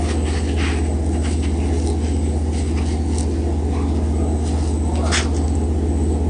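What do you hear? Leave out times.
Steady low hum throughout, with a few faint scratches and clicks from scissor tips poking polyester fiberfill into a crocheted amigurumi head.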